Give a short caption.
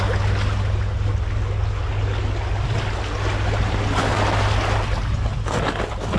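Small sea waves washing onto a pebble shore.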